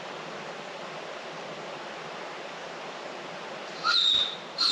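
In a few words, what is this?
dog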